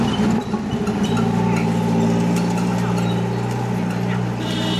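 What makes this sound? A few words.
engine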